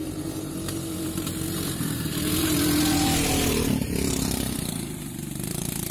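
Quad bike (ATV) engine coming closer and revving, growing louder to a peak about two and a half to three and a half seconds in, then its pitch drops as it passes; engines of other quads keep running at low speed afterwards.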